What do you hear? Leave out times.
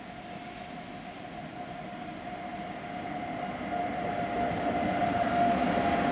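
NSB El 18 electric locomotive and its passenger coaches approaching and running past at low speed on a curve.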